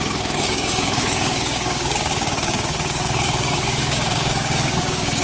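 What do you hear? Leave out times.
Mini walk-behind corn harvester driven by a single-cylinder diesel engine, running steadily under load as it takes in and strips corn stalks, with a constant mechanical clatter over the engine.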